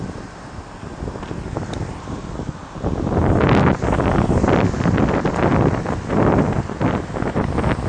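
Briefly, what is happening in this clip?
Road traffic and wind buffeting a moving camera's microphone, in uneven surges.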